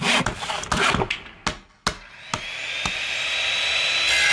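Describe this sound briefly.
Workshop tool noise: a quick run of sharp knocks and scraping strokes.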